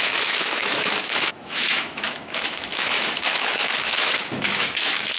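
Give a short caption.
Clear plastic bag and poly mailer crinkling as a sweatshirt is stuffed into the bag and the mailer is pressed shut, in long stretches with a few short pauses.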